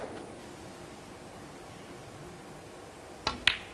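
A snooker shot: two sharp clicks in quick succession about three and a half seconds in, the cue tip striking the cue ball and the cue ball striking an object ball. Before that, the last of a round of applause dies away.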